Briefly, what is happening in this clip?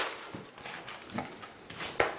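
Handling noise: irregular bursts of rustling and light knocks, about a dozen in all, as sneakers and their box are moved about close to the microphone.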